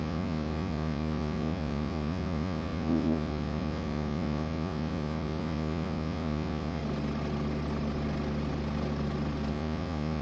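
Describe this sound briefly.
Steady mechanical hum of a running motor.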